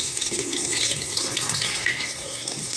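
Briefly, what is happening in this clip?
Sliced onions sizzling in hot oil in a metal pot, with a steady hiss. They are stirred with a spatula that scrapes and taps against the pot.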